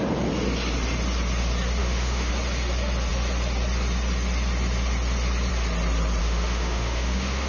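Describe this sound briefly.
Truck engine running steadily while powering a truck-mounted scrap-loading crane with an orange-peel grapple.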